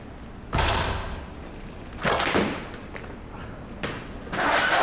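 A few sharp thuds and knocks, with a short rush of noise about half a second in and a longer noisy stretch near the end.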